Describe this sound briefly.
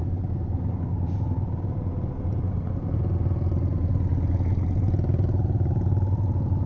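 Motorcycle engine running steadily at low speed, with road noise, on a badly broken road surface.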